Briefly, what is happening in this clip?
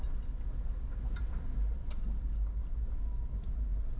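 Toyota driving along a dirt road, heard from inside the cabin: a steady low rumble of engine and tyres, with a few faint clicks.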